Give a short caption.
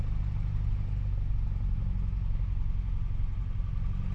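Small single-engine piston airplane's engine and propeller running at low taxi power, heard from inside the cockpit as a steady low drone.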